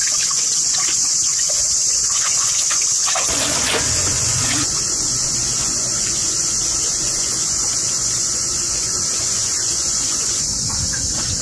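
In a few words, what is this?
washing tripe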